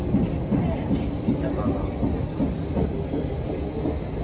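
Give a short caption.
Athens Metro Line 1 train running along the track, heard from inside the car: a steady rumble of wheels and running gear.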